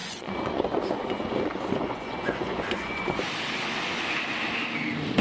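Heavy tipper truck unloading gravel: its engine running under a continuous rattling rush of stones sliding off the raised dump body.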